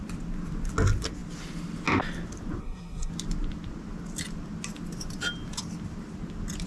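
Small metal chainsaw parts and pliers being handled on a wooden workbench: two sharp knocks about a second apart near the start, then light clicks and rattles.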